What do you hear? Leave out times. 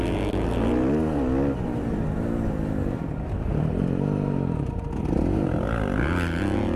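Dirt bike engine being ridden hard, revving up and dropping back again and again as the rider accelerates out of corners and shifts.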